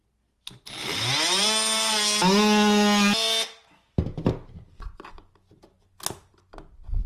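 Oscillating multi-tool buzzing as it cuts through a vinyl floor plank, spinning up quickly to a steady high buzz for about three seconds and then stopping. Several sharp knocks and clicks of the plank and tool being handled follow.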